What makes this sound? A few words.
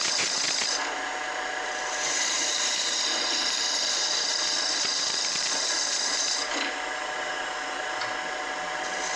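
wood lathe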